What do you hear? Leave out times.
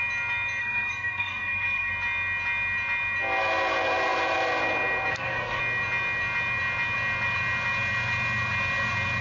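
Canadian Pacific GE ES44AC diesel locomotive's air horn sounding for a level crossing: two long blasts.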